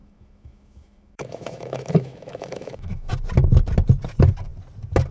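Close handling noise inside a small wooden cabinet as foil-faced sound-deadening pieces are fitted around a water pump. It is nearly quiet for the first second and a half, then rustling and scraping start, turning into a quick run of sharp clicks and knocks from about three seconds in.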